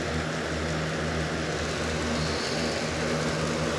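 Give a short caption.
Box fan running steadily close to the microphone: a constant rush of air over a low, even hum.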